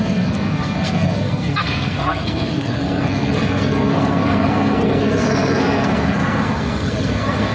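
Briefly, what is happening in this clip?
Steady low hum of motor-vehicle noise.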